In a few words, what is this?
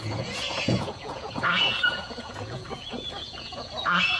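pig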